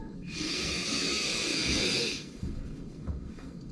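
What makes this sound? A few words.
breathing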